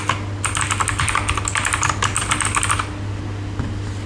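Fast typing on a computer keyboard: a quick run of key clicks that stops about three seconds in. A faint low steady hum lies underneath.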